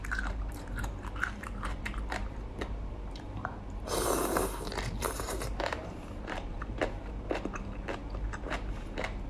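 Close-up eating sounds: wet chewing and biting clicks as food from a can is eaten, with a loud slurp as a piece is sucked in off the chopsticks about four seconds in.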